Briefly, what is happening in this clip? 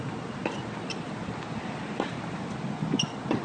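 Tennis balls being struck and bouncing on a hard court.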